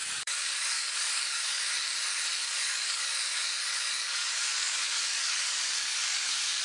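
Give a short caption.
Handheld electric angle grinder with a foam-backed sanding pad sanding a wooden knife handle: a steady, high hiss of the motor and abrasive on wood.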